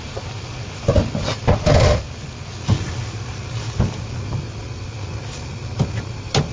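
A metal mesh skimmer knocks and clatters against a frying pan while blanched hijiki is scooped out of boiling water. There is a cluster of loud knocks a little after half a second in, then single knocks about two and a half, three and a half and six seconds in, over a low steady hum.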